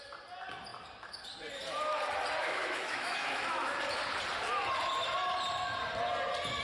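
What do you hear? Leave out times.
Basketball being dribbled on a hardwood gym floor during live play, with repeated bounces and footfalls under steady echoing voices of players and spectators.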